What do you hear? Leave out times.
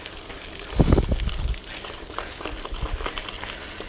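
Hardtail mountain bike ridden fast over a rough dirt and gravel trail: tyre and frame noise with low rumbling jolts over bumps.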